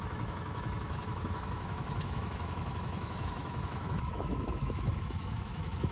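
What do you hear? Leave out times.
A sailboat's inboard engine running steadily as the boat motors out.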